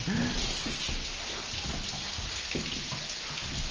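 Groundwater dripping and showering down a mine shaft, a steady rain-like patter with scattered sharper drops.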